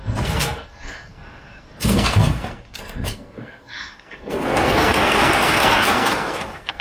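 Box truck's roll-up rear door pulled down by its strap, rolling down its tracks for about two seconds, then a few clicks as it closes. Earlier, about one and a half seconds in, a heavy thump as the mattress is pushed into the cargo box.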